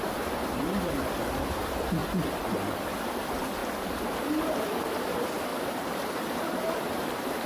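A steady rush of flowing water, with faint voices now and then.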